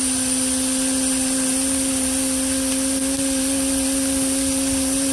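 A single steady low tone, nearly pure, held throughout and rising very slightly in pitch.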